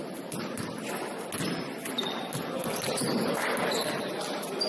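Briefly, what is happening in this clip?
Several basketballs bouncing on a hardwood gym floor, an irregular patter of sharp thuds from players dribbling and shooting at the same time, echoing in the large hall.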